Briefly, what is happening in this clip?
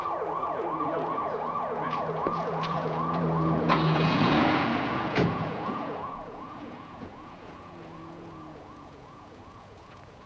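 Police siren.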